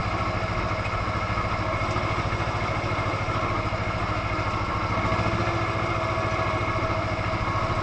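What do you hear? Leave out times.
Ursus C-330M tractor's two-cylinder diesel engine running steadily under load, heard from inside the cab while it pulls a straw turner across the field.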